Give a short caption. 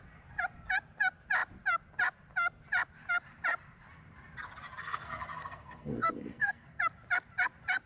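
Wild turkeys yelping.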